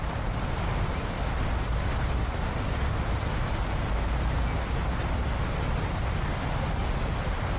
Athen, Syntagma Square - fountain
fountain on Syntagma square
(Sony PCM D50, OKM2)
Athina, Greece